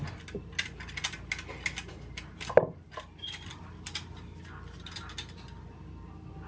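Handheld grater scraping a carrot into shreds over a bowl in quick strokes, about four a second. About three seconds in there is a loud knock against the bowl. After that come sparser, lighter clinks and scrapes as the grater is handled.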